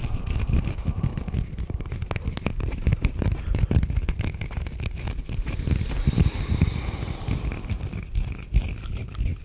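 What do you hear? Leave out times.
Close-miked hand sounds.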